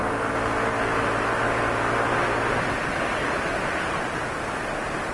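Scooter engine running at a steady cruising speed under the rush of wind and road noise while riding. About three seconds in, the engine's tone fades as the throttle eases off, leaving mostly wind and tyre noise.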